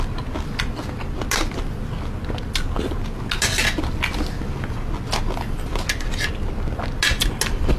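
Close-up mouth sounds of chewing raw Thai eggplant: soft, scattered crisp crunches and wet clicks, with a sharper click near the end.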